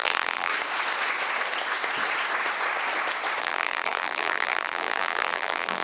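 Audience applauding: a dense, steady round of hand-clapping that starts suddenly and holds evenly throughout.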